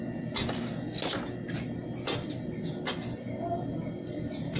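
Sharp clicks and light knocks from wooden craft sticks, card and a hot glue gun being handled on a table, about five in all, the last the loudest, over a steady low hum.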